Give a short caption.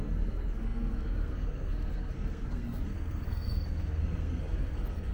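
Steady low rumble of road traffic on a city street, the sound of vehicles running past without a break.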